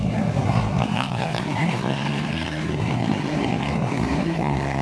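A pack of racing ATVs (quads) running together, many engines overlapping in one loud, steady sound.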